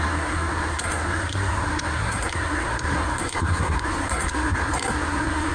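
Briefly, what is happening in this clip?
About twenty scattered computer mouse clicks, singly and in quick pairs, over a faint steady hum, with a few brief low rumbles.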